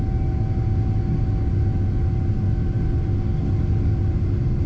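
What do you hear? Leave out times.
Boeing 777-300ER's GE90 turbofan engines at takeoff thrust, heard from inside the cabin: a loud, steady rumble with a constant fan hum over it.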